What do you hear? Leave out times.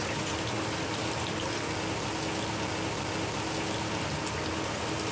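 Steady hiss of a street-food stall kitchen.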